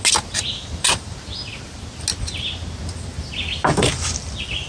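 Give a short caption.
A metal utensil clinking against a stainless steel bowl, six or seven sharp clinks spaced out as grilled beef pieces are lifted onto a bun. Faint bird chirps in the background.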